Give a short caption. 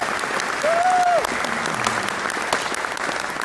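Audience applauding.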